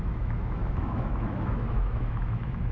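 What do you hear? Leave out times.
City road traffic heard from a moving bicycle: a steady low rumble of engines and tyres, with several motor vehicles passing close and swelling louder now and then.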